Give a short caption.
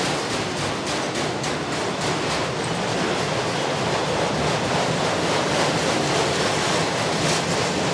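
Autorack freight cars rolling past close by: a steady rumble and rush of steel wheels on the rails, with quick clacks and rattles throughout.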